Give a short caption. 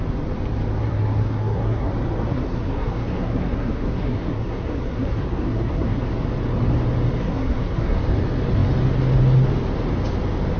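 2001 Mazda MX-5 1.8's four-cylinder engine running at moderate revs, its note stepping up and down in pitch, over a steady rush of wind and road noise.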